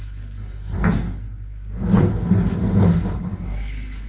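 A person sitting down and settling in front of the camera: a knock about a second in, then a stretch of irregular bumps and rustling from furniture and clothing, over a steady low room hum.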